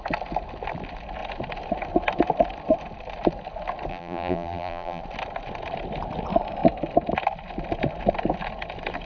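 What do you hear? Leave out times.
Muffled underwater sound of seawater moving, full of a constant crackle of small clicks and gurgles.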